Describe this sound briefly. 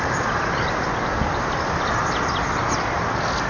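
Small birds giving short, high chirps here and there over a steady low rush of wind.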